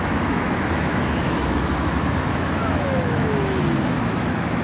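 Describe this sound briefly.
Steady city street traffic: cars and other vehicles running and passing, with a low engine hum and tyre noise.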